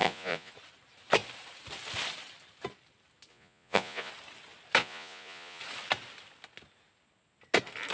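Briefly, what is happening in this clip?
Oil-palm dodos, a steel chisel on a long pole, chopping into the thick frond bases of an oil palm.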